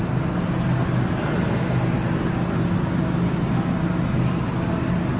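Steady low mechanical hum with a constant droning tone and an even rumble underneath.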